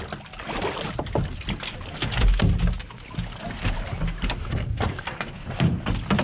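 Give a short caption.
Irregular knocks and clatter on a fishing boat's metal hull and rail as fish on a line are hauled up alongside, over a low steady rumble.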